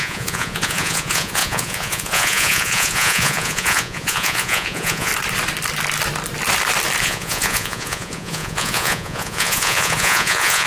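Crinkling of the plastic bags of diamond-painting drills being handled and folded by hand, continuous and louder in several stretches.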